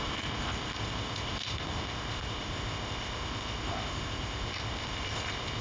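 Handling noise: a few faint rustles and clicks as small homemade squishies are moved about by hand, the sharpest click a little under one and a half seconds in, over a steady background hiss and hum.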